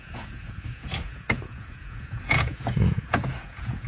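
Scattered sharp clicks and knocks of plastic dashboard trim being handled and pried at, with the loudest knock about two and a half seconds in; the panel is still held tight by its clips.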